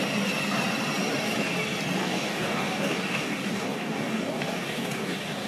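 Steady whir of children's battery-powered ride-on toy cars driving over a tiled floor, with a faint high whine from their electric motors.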